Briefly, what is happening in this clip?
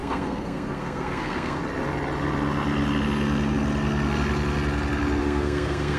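Steady engine drone with a fast low pulse, growing gradually louder.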